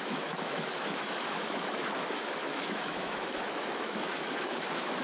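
Mountain creek rushing steadily over rocks in a shallow riffle.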